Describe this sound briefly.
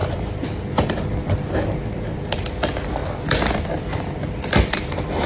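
Scissors cutting through a cardboard box and its packing tape: a string of irregular snips and crunches with cardboard rustling.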